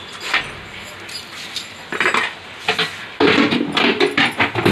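A spoon knocking and clinking against a mixer jar and sugar container as spoonfuls of sugar are added. A few scattered knocks come first, then a quicker run of knocks in the last couple of seconds.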